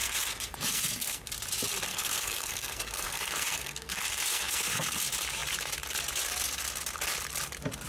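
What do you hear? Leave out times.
Aluminium foil crinkling in irregular bursts as hands fold it over and press it into a tight flat parcel around food.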